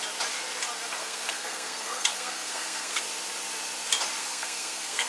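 Class 01 steam locomotive 01 150 creeping forward with a steady hiss of escaping steam, broken by irregular sharp clicks and crackles.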